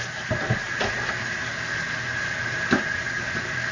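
Kitchen tap running steadily into a stainless steel sink as dishes are rinsed under it, with a few light knocks of dishes: two about half a second in, one at about a second and one near three seconds.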